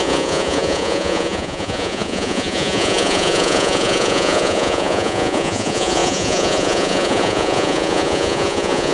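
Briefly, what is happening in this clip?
Small petrol engine of an indoor rental go-kart, heard from the driver's seat, repeatedly climbing in pitch under throttle down the straights and dropping back as the driver lifts for the corners.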